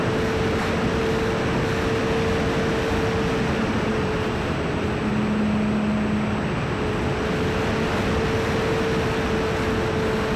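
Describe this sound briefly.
RC model plane's motor and propeller running steadily in flight, heard from a camera on board.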